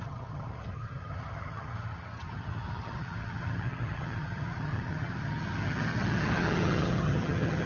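Road traffic: a motor vehicle passes close with a low engine hum and tyre noise, loudest about six and a half seconds in.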